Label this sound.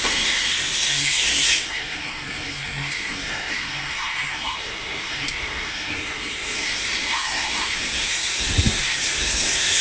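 hiss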